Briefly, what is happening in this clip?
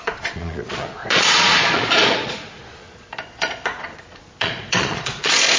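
Milwaukee cordless impact wrench in repeated short bursts, hammering and spinning out the suspension bolts on an ATV's rear hub carrier, with clanks of metal parts between the bursts.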